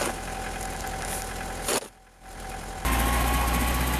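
A snow shovel scraping and digging into deep snow, with a sharp scrape about two seconds in. About three seconds in, the sound cuts to an orange backhoe tractor's engine running steadily, louder, with a low hum.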